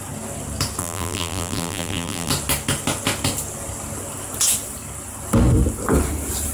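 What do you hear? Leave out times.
Wooden spatula stirring and scraping a thick, simmered curry in a non-stick pan, with repeated clicks and knocks against the pan and a few heavier thumps, over a steady hiss.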